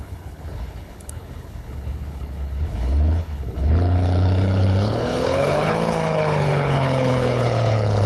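Off-road 4x4's engine, running fairly quietly at first, then loud from about three and a half seconds in, revving up to a peak about halfway and slowly easing back down.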